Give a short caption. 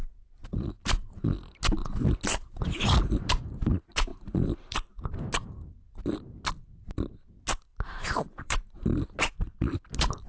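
Close-miked chewing.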